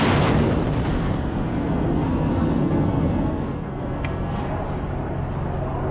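Harpoon anti-ship missile launched from a deck canister: the rocket booster's roar, very loud for about the first three seconds and then fading as the missile flies off, over a steady low hum.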